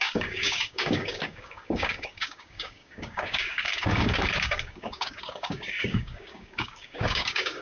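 Footsteps and scrambling over loose rock rubble and old timbers, with irregular scrapes and knocks of stone. A louder rush of movement noise comes about halfway through.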